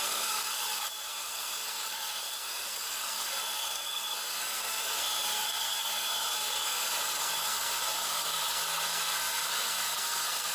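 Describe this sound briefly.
Cordless drill running steadily, its bit cutting a hole into a cast-iron LS engine block through a drill-guide bushing.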